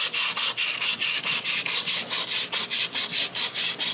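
Sandpaper rubbed back and forth by hand over a rusty refrigerant-line filter drier, about five quick scraping strokes a second, sanding the rust down to bare metal.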